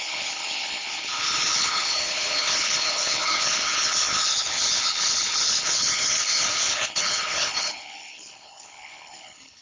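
Handheld rotary tool with a grinding stone running, then grinding against the edge of an acrylic piece for about six seconds as its corners are rounded off. Near the end the tool is switched off and its whine falls in pitch as it spins down.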